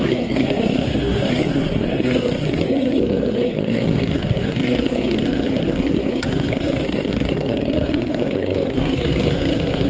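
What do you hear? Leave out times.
KTM dirt bike engine running hard as the bike is ridden over sand, its pitch rising and falling with the throttle and gear changes.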